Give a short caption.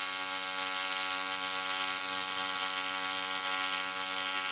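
AC TIG welding arc on aluminium at about 150 amps and a 100–120 Hz AC frequency.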